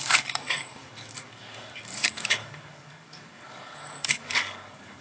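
Kitchen knife slicing through leek stalks onto a cutting board: sharp taps of the blade on the board, in three quick pairs about two seconds apart.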